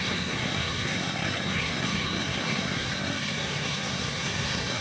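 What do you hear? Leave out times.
Sawmill band saw running steadily under a low motor hum, its blade cutting through wooden boards.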